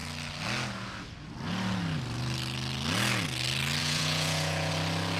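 Mud-bog truck's engine revving hard in repeated swells as it churns through a dirt pit, pitch rising and falling several times, then held high near the end, over a heavy rushing noise.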